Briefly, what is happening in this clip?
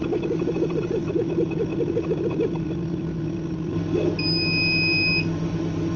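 Laser cutter at work on 2 mm acrylic.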